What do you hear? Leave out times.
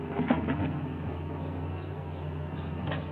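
Diesel engine of a Doosan 140 wheeled excavator running steadily under hydraulic load as it digs and loads soil, with a few sharp knocks from the bucket working.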